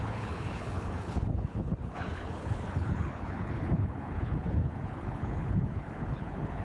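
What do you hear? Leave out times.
City bus engine running as a bus pulls away and drives off, with wind buffeting the microphone.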